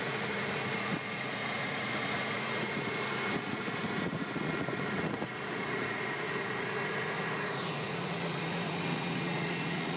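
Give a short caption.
1992 GMC Sierra pickup's gasoline engine idling steadily, heard close up in the open engine bay.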